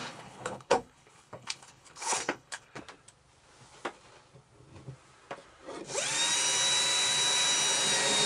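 Scattered knocks and clicks of wooden strips being handled, then, about two-thirds of the way in, a cordless drill driver runs steadily for about three seconds, fixing a pine cleat strip inside a cabinet.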